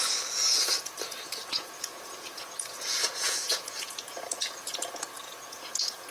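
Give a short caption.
A person eating mapo tofu: scattered small clicks and mouth sounds.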